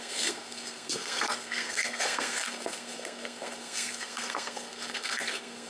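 Handling noise from a hand-held RC transmitter: scattered clicks, taps and rustles as it is picked up and handled, ending in one sharper click. A steady low hum sits underneath.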